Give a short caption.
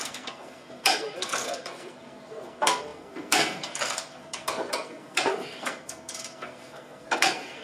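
Ratchet wrench clicking in irregular strokes as a bolt joining the wing box to the fuselage is tightened, with metal knocks against the aircraft's frame. A steady hum runs underneath.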